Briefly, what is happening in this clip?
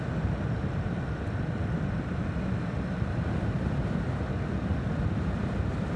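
Motorcycle riding along a highway.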